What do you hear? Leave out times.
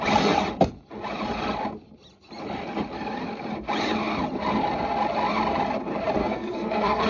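Scale RC rock crawler's electric motor and geared drivetrain whining as it drives over dirt and rocks, stopping and starting with the throttle many times.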